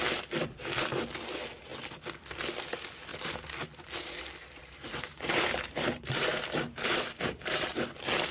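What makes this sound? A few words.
slime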